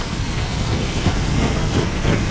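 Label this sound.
steam locomotive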